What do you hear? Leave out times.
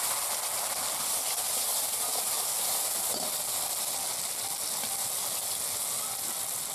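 Tomatoes and spices sizzling in hot oil in a metal kadai, stirred with a metal spatula.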